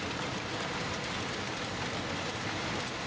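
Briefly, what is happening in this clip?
Radiator recycling line running steadily: a dense, even machine noise with a fine rattle of small shredded metal pieces coming off the conveyor belt.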